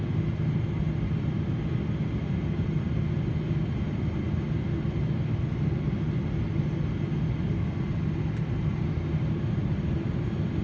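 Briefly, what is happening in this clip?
Jet airliner cabin noise during descent: a steady drone of engines and rushing air, with a low even hum and no changes.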